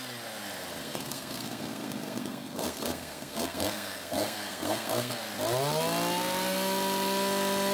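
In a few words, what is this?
brush cutter engine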